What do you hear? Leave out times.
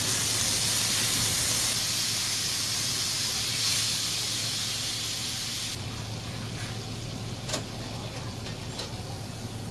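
Fish steak frying in hot oil in a pan, sizzling, with scattered clicks of utensils against the pan.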